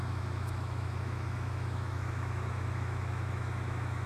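Steady low hum with a faint hiss of background noise, unchanging throughout.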